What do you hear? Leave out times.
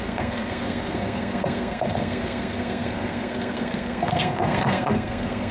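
Beaten egg sizzling in a nonstick frying pan while a spatula taps and scrapes the pan, rolling the omelette. There are a few sharp knocks.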